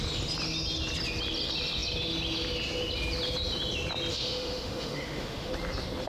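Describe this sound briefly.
Many songbirds singing together in a dense dawn chorus of overlapping chirps and trills, over a steady low rumble.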